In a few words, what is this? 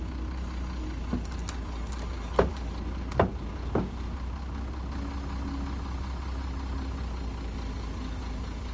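excavator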